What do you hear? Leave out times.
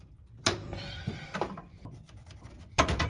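Cardboard and hand tools being handled: scattered knocks and clicks with scraping and rustling.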